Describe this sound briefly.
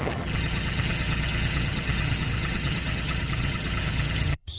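A machine running steadily with a low hum and mechanical rattle, the drive of a miniature wheat thresher powered by a toy tractor.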